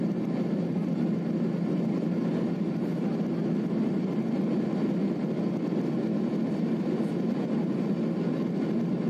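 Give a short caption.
Steady drone of a Boeing 777-300ER's GE90-115B turbofan engines in flight, heard inside the cabin beside the wing.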